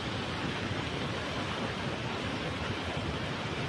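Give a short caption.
Rushing floodwater: a fast, muddy torrent making a steady, loud rush of water noise.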